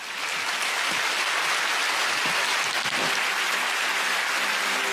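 A large church congregation applauding, swelling up over the first second and then holding steady, with a short high cheer from the crowd about three seconds in.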